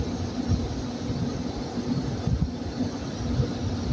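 York air conditioner running and cooling again after its starting capacitor was replaced: a steady hum and rush of air, with irregular low rumbles.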